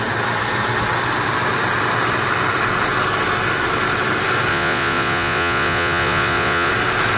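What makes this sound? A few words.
hiss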